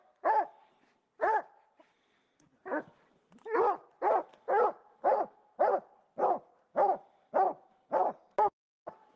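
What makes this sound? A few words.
dog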